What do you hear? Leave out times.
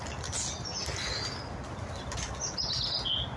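Small songbirds chirping and singing in the surrounding trees and hedgerow, short high calls and trills overlapping throughout.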